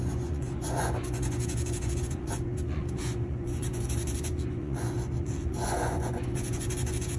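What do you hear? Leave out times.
Felt-tip Sharpie fine-point marker scratching across paper in quick repeated strokes with short pauses, colouring in a page, over a steady low background hum.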